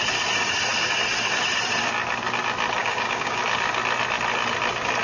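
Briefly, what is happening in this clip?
Delta belt sander running steadily with its motor hum.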